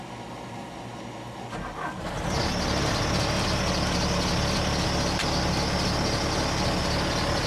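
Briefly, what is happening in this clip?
Bobcat S250 skid steer's turbo diesel engine on a test run after both actuators were replaced.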